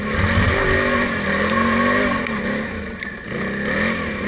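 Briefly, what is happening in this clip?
Can-Am Renegade 800 ATV's V-twin engine running under throttle while riding over rough dirt, its revs rising and falling.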